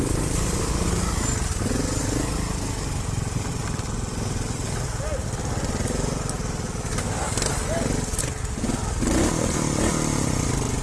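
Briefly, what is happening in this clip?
Trials motorcycle engine running at low revs as the bike descends a rocky trail, with stones crunching and knocking under the tyres and heavy rumble on the helmet-mounted camera.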